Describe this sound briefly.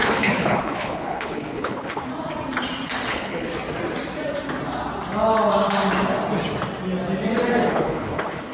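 Table tennis balls clicking off rubber paddles and the table in a steady series of sharp hits, as a feeder serves backspin balls one after another and a player answers each with a forehand. Voices talk in the background.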